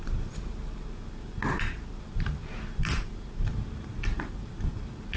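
Soft green slime being pressed and squeezed by fingers on a tabletop, giving short sharp pops and clicks as trapped air bursts. About ten come scattered and irregular from about one and a half seconds in, the loudest two near the start.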